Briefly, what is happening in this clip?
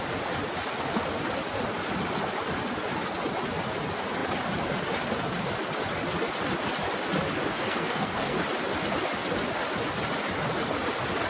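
Fast, shallow rocky stream rushing over stones in white-water rapids: a steady, even rush of water.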